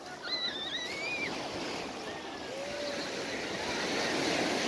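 Surf breaking and washing up on a sandy beach, swelling louder toward the end. A few faint high-pitched cries come about a second in.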